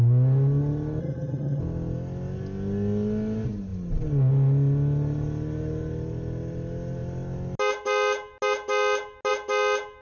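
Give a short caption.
Car engine accelerating.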